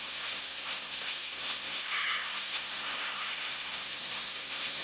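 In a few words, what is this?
air blow gun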